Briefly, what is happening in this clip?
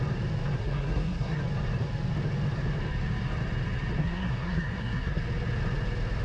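Rail motorcar (speeder) engine running steadily as the car travels along the track, its wheels rolling on the rails.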